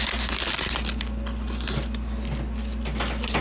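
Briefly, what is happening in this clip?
Wax-paper wrapper of a 1991 Fleer basketball card pack being torn open and crinkled.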